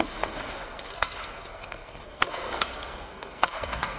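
Badminton rally: rackets striking the shuttlecock with sharp cracks about every second, traded back and forth, with short shoe squeaks on the court between hits.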